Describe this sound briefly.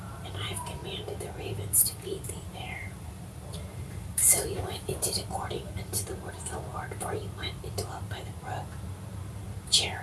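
A person whispering, reading aloud, with crisp hissing sibilants over a faint steady low hum.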